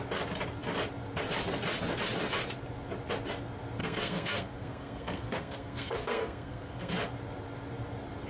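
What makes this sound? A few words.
arc welder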